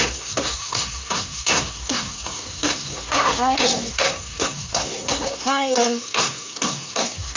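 A metal ladle scrapes and clinks against a wok in quick, regular strokes, about three a second, while garlic, green onion and green chili sizzle in hot oil. This is the sauté of the aromatics at the start of a dish.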